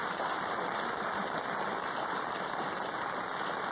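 Studio audience applauding and laughing at a punchline: a loud, steady wash of clapping.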